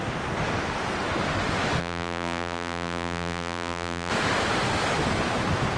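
Sea surf washing on the shore: an even rushing noise that swells through the middle and eases off near the end.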